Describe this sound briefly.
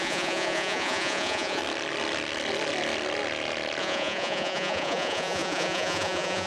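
Several 2CV cross race cars, Citroën 2CVs with air-cooled flat-twin engines, running flat out around a dirt track, their engines revving up and down against a constant rushing noise.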